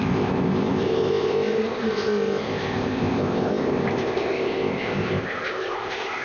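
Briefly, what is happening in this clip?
Superbike racing motorcycle engines at race pace, revving high and dropping in pitch through gear changes, with several bikes sweeping past one after another. The sound jumps abruptly a few times.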